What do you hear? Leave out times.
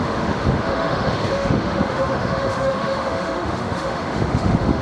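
Twin turbofan engines of a British Airways Embraer regional jet running at low taxi power as the aircraft turns and rolls past, a steady whine over a broad rumble.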